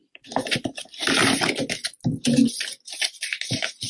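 Polymer banknotes and a clear plastic binder pocket crinkling and rustling as a wad of notes is pulled out of the pocket and fanned out for counting, in uneven bursts.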